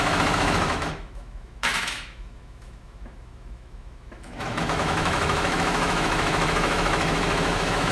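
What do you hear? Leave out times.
Serger (overlocker) stitching and trimming through thick layers of velvet, its knife struggling to cut all the fabric.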